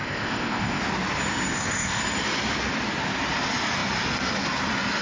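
Outdoor city traffic ambience: a motor vehicle going by, its noise swelling through the middle and easing near the end, with a thin high whine on top.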